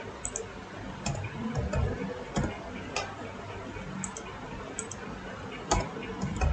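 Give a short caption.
Scattered computer mouse clicks and keyboard key presses, a dozen or so sharp faint clicks spread irregularly, over low room noise.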